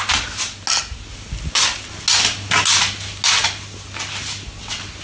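A run of sharp clicks and light clatters of small hard objects being handled or knocked about, about a dozen in the first three and a half seconds, then only a few faint clicks.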